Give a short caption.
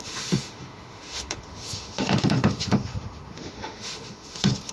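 Irregular knocks, clatters and scraping from stiff composite panel pieces being handled, pressed together and set down.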